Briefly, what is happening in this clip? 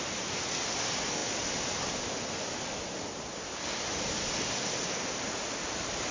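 Ocean surf breaking and washing up the beach: a steady rush of waves that swells and eases slightly as each wave breaks.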